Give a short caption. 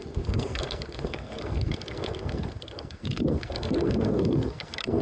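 Footsteps on grass and clothing rubbing against a body-worn phone microphone while walking: an uneven run of soft, low knocks and brushing.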